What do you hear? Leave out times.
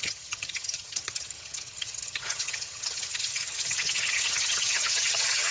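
Boiled pig intestine deep-frying in hot oil in a large pan: a dense, steady sizzle.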